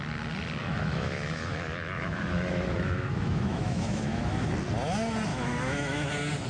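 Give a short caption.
Off-road motorcycle engines running hard, revving up and down as the bikes climb past.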